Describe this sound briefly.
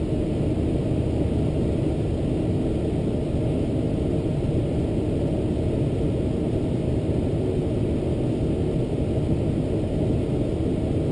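Inside the cabin of a Boeing 747-400 taxiing, its General Electric CF6-80C2 turbofans running at low thrust give a steady engine rumble with airflow hiss.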